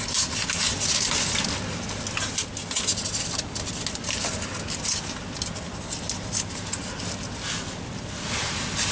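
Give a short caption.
A mallet knocking on the lathe's chuck and spindle nose.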